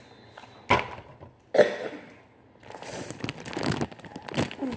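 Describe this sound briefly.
Plastic bag of grapes rustling and crinkling right against the microphone.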